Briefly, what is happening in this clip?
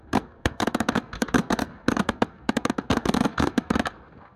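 Aerial fireworks going off in rapid, dense volleys of sharp bangs and crackles.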